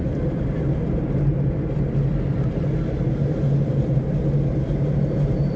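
Car driving along, heard from inside the cabin: a steady low drone of engine and road noise.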